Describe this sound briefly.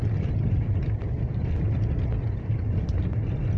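Car driving on a broken, potholed asphalt road, heard from inside the cabin: a steady low rumble of engine and tyres with scattered knocks and rattles over the bumps.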